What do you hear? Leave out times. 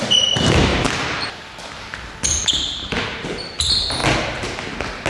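Handballs bouncing and thudding on a sports hall floor, a dozen or so sharp impacts, with brief sneaker squeaks on the court during the footwork, echoing in the large hall.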